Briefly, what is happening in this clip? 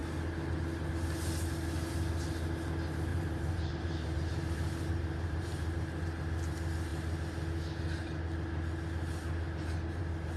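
KiHa 100 diesel railcar's engine idling steadily while the railcar stands at the platform, heard inside the cabin as a low, even hum with a steady higher tone over it.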